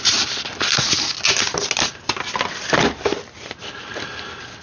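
Paper band torn off a stack of cardboard game boards, with papery rustling and a few sharp scraping strokes, then fainter handling of the boards after about four seconds.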